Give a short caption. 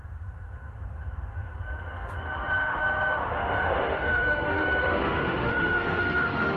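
Twin-engine Boeing 737 MAX jet taking off at full thrust.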